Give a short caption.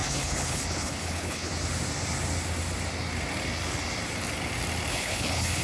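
Echo SRM-230 two-stroke string trimmer running steadily at cutting speed, its line cutting grass.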